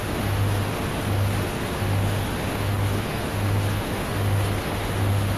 Sound effects > Objects / House appliances
Ceiling fan in silent room
Sound of my ceiling fan
Air-conditioner, Fan